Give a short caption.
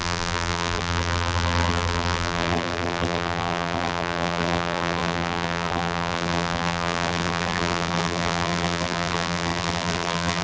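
Steady rush of a rocky woodland stream, Burbage Brook, cascading in Padley Gorge.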